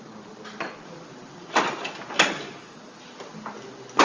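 Metal clinks and knocks of a long 8 mm wrench working under the EGR cooler of a 6.0 Powerstroke diesel: two sharp clacks near the middle, about two-thirds of a second apart, with a few lighter ticks around them.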